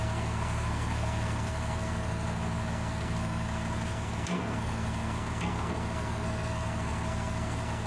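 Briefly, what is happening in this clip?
Tractor engine idling steadily, with a constant high whine running over its low note.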